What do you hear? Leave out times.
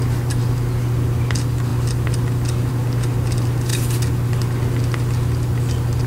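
Gel pen writing on a paper sticker sheet: faint, scattered ticks and light scratches over a steady low hum.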